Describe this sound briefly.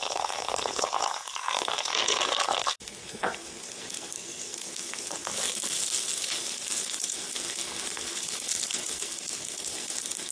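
Oil sizzling and crackling in a pan as sliced garlic and dried chilies fry.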